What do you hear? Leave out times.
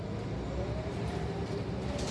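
Scania L94UB city bus heard from inside the cabin while driving: a steady low engine drone with a pitched driveline whine that rises as the bus accelerates and falls as it slows, several times over.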